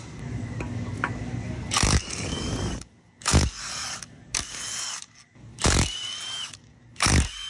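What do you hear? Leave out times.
Cordless power driver with a socket spinning out bolts from an electric motor's housing: six short runs, each opening with a sharp burst and ending in a brief high whine.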